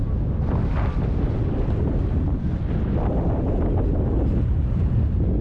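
Strong wind buffeting the camera microphone in a steady low rumble, over water rushing and splashing along the hull of a sailboat sailing in heavy wind; the rush of water swells a few times.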